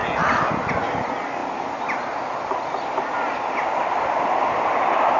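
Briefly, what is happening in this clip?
Outdoor ambience of birds chirping over a steady hiss.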